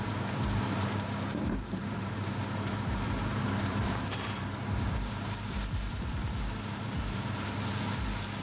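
Sliced onions and spring onions sizzling steadily in hot oil in a non-stick frying pan, with a wooden spoon stirring them now and then.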